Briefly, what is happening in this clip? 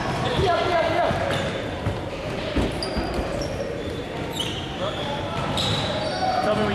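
Basketball game sounds on a hardwood gym floor: a ball bouncing, short sneaker squeaks, and indistinct players' voices, all echoing in a large hall.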